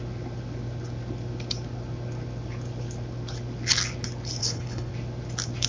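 A table knife cutting through crisp toast on a plate: a crunchy crackle about three and a half seconds in, then a few shorter crackles, over a steady low room hum.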